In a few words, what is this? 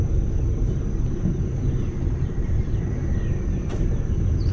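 rooster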